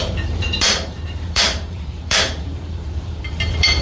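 Hammer blows on metal: five sharp, ringing strikes about three-quarters of a second apart, with a longer pause before the last, over a low steady hum.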